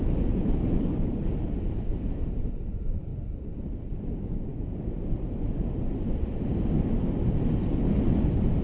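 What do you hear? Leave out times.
Wind rushing over a handheld action camera's microphone in paraglider flight: a loud, steady low rumble that swells and eases.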